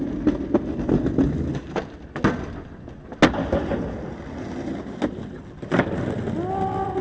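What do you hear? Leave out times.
Skateboard rolling, with a rumble from the wheels and a quick run of clacks and knocks.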